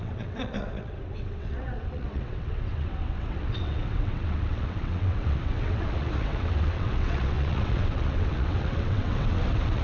Berlin: Vermessungspunkt Friedel- / Pflügerstraße - Klangvermessung Kreuzkölln ::: 22.06.2012 ::: 00:27
22 June 2012, 00:27